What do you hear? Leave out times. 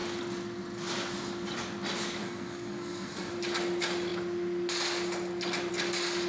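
Metal-working machinery in a sheet-metal workshop, running loudly.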